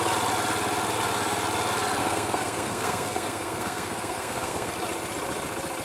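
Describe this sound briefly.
Small motorcycle engine running steadily at low speed while riding along a dirt path.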